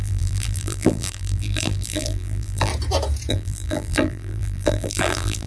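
Handling noise as an electric coolant pump and its hoses are fitted into a car's engine bay: irregular clicks, taps and light knocks, the sharpest about a second in, over a steady low hum.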